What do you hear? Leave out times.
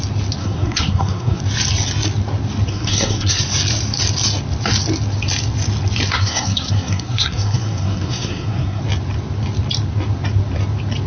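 A person chewing a mouthful of rice and side dishes, close to the microphone: soft wet chewing sounds with scattered sharp clicks, over a steady low hum.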